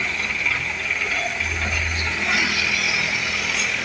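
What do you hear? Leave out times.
Hino Ranger SG 260 tractor unit's diesel engine idling low and steady, with a steady high-pitched drone over it.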